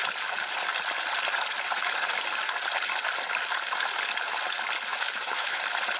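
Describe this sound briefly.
Spring water gushing steadily from a pipe spout and splashing into the water below.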